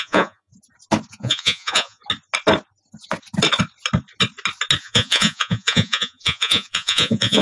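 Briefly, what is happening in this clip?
Wooden rolling pin clicking and knocking as it is rolled back and forth over a stack of oiled, floured dough rounds being pressed into thin samosa pastry sheets. Runs of quick, irregular clicks, with a couple of short pauses.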